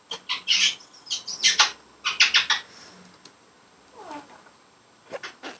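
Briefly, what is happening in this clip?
African grey parrot chattering in quick runs of short, high chirps and clicks.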